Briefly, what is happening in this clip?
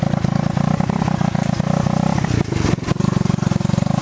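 Small off-road vehicle engine running steadily while riding a bumpy dirt trail, with knocks and rattles from the bumps.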